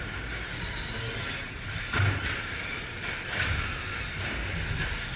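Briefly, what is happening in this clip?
Electric radio-controlled short course trucks of the 17.5-turn brushless motor class, their motors whining and tyres running on a dirt track as they race past.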